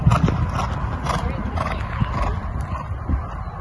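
A horse's hooves thudding on a sand arena as it lands from a jump and canters on, its strides repeating as low thuds.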